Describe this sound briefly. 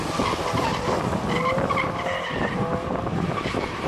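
Toyota GT86 flat-four engine revving hard through a donut on wet tarmac, its pitch wavering as the rear tyres spin and skid with some squeal.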